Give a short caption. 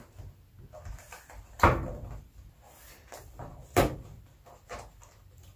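Sealed plastic ammunition battle pack being handled and cut open with a knife: crinkling and rustling of the thick plastic.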